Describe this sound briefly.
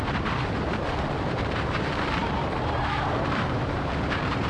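Wind buffeting hard on the microphone over the TVS Ntorq 125 Race XP scooter's single-cylinder engine running at high speed under steady throttle, about 80 to 96 km/h. The rumble is loud and continuous throughout.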